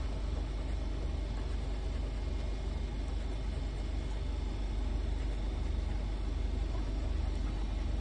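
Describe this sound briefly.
A coin scratching the coating off a paper scratch-off lottery ticket, over a steady low hum.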